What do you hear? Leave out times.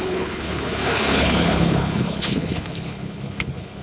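A passing motor vehicle.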